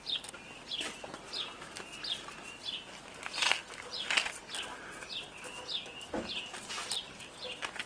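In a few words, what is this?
bird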